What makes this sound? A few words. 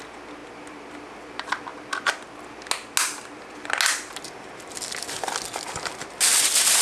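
plastic bag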